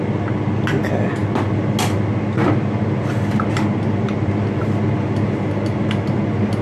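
Scattered clinks and knocks of kitchen glassware and a metal spoon as grated Parmesan is mixed in a glass measuring cup, the loudest knock about two and a half seconds in, over a steady low hum.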